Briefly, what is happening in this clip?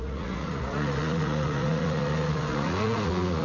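Snowmobile engine running under the rider's changing throttle.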